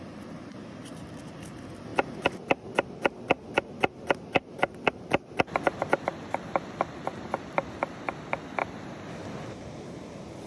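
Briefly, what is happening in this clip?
Large kitchen knife chopping onion and minced meat on a wooden board.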